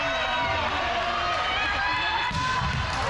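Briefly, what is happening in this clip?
Volleyball rally in a gymnasium: the ball being struck by hands and arms at intervals, among the continuous voices of players and spectators.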